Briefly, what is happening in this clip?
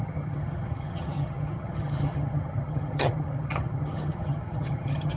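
Steady low background hum.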